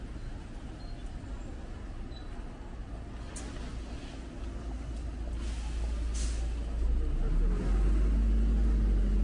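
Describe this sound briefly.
City street traffic with a heavy vehicle's engine passing close.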